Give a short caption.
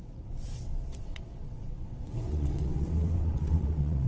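Mazda 6 sedan heard from inside the cabin as it pulls away.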